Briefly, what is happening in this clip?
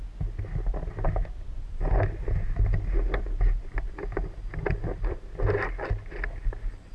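Wind rumbling on the microphone.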